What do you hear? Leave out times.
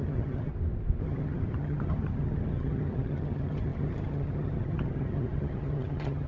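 Low, steady engine drone of a ship on the water, with a continuous hum and a rumble that swells now and then.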